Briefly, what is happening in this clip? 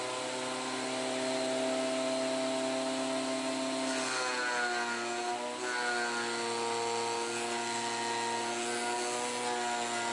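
Scheppach HMS 850 planer-thicknesser running with a steady whine.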